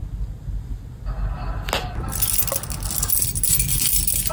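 Small hard objects being handled: a single sharp click about two seconds in, then light clinking and rustling that stops near the end.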